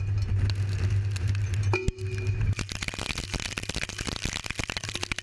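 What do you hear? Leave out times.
Tornado winds buffeting a ground-level probe's microphone.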